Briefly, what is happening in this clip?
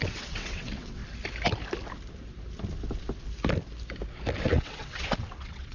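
Water sloshing and splashing.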